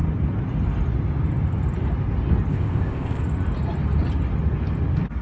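Steady deep rumble of cabin noise inside a Boeing 747 airliner, engines and airflow. About five seconds in it cuts abruptly to a quieter cabin hum.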